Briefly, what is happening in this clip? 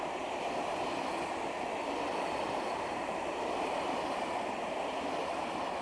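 Electric passenger train approaching with a whine that rises in pitch.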